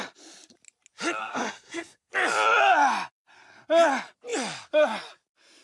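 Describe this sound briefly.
Men grunting, groaning and gasping with strain as one hauls the other up a ladder. It comes as a string of short, hard vocal efforts, many falling in pitch, with quiet gaps between.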